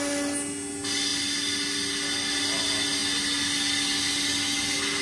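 Automatic-loading CNC router running: a steady machine hum with a high whine, joined about a second in by a louder, even hiss.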